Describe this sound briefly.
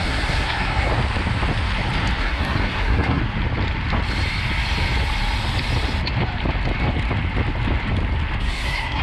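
Wind rushing and buffeting over a bicycle-mounted action camera's microphone as a road bike races at speed, with a steady low rumble from the tyres and road.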